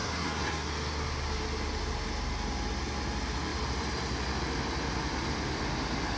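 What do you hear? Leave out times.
Shantui DH bulldozer's diesel engine running steadily under work.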